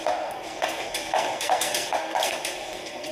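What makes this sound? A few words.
airsoft gun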